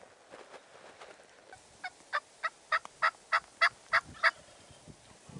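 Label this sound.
turkey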